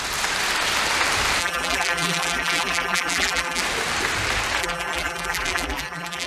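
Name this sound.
audience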